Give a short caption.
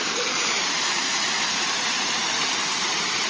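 Water jets of a dancing fountain spraying and splashing back into the basin.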